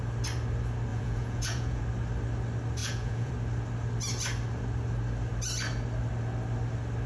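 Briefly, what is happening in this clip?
African grey parrot making short, sharp clicks, about seven at irregular intervals, over a steady low hum.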